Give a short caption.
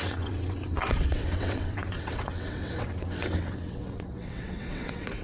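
A steady, high chorus of insects chirring, with a walker's scattered footsteps on an asphalt path.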